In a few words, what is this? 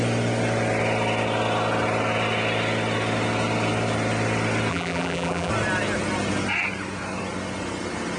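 floatplane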